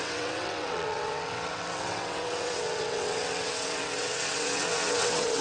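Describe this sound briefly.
Vintage gasser drag cars making full-throttle passes: the engines' pitch climbs through each gear and drops back at every shift as the cars pull away down the strip. There are two runs.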